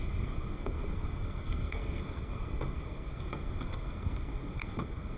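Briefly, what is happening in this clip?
Wooden beehive boxes and frames knocking and clicking as they are handled and fitted together: irregular sharp clicks.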